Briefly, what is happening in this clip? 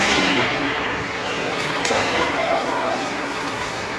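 Ice rink game sound: spectators in the stands talking and calling out over a steady hall hum, with a few sharp knocks of sticks and puck on the ice.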